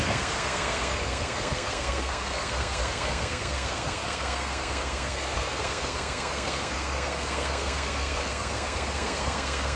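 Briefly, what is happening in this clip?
Shallow river riffle: water rushing steadily over rocks, with a low rumble that comes and goes underneath.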